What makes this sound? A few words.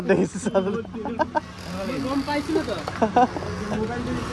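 speech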